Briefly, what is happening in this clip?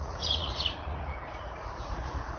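Small birds chirping.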